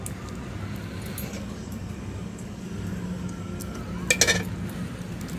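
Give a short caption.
Vegetable oil poured from a plastic bottle into an empty iron kadai.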